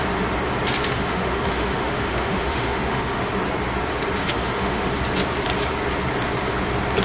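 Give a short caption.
Steady mechanical hum of a fan, with scattered sharp clicks and crackles from metal tongs on aluminium foil as pieces of fish are turned.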